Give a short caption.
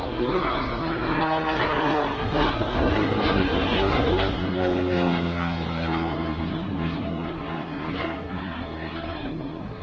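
Piston engine and propeller of an aerobatic plane flying display manoeuvres overhead.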